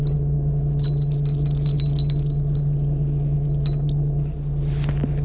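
A fishing boat's engine running steadily with a low hum. Light clinks of a lure rig and sinker being handled come about a second in, with a short rustle near the end.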